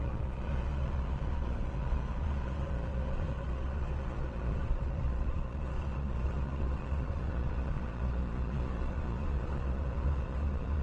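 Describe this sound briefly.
Volvo semi-truck driving on the highway: a steady drone of engine and road rumble with a faint steady whine, running evenly with no change.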